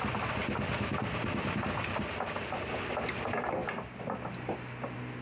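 Wooden wheat thresher running as wheat is fed into it: a dense rattling and clicking of grain and stalks being beaten for about four seconds, then a steadier low hum of the spinning drum with a few clicks.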